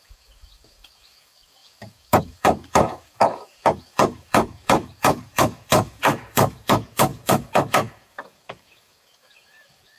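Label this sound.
chopping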